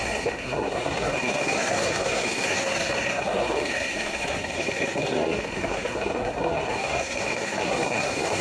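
Snowboard edges carving through soft snow, with wind rushing over the microphone; the hiss swells and fades with each turn.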